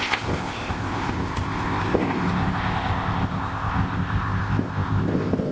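Heavy wheel loader's engine running outdoors with wind buffeting the microphone, and a couple of sharp cracks at the start. The sound changes abruptly a little under two and a half seconds in.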